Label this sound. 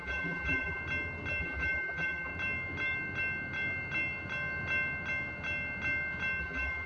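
crossing bell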